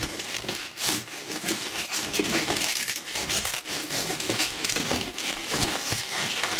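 Cardboard shipping box being torn open by hand: packing tape ripping and cardboard flaps scraping and crinkling in a continuous scratchy crackle, with small sharp clicks throughout.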